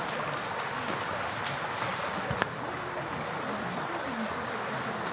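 Steady rush of river water flowing over rocks, with a few sharp small clicks in the first half.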